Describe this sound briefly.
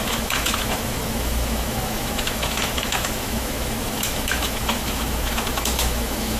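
Typing on a computer keyboard: irregular keystroke clicks.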